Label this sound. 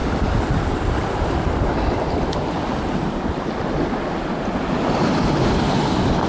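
ocean waves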